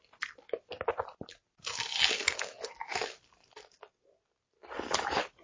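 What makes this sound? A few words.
eating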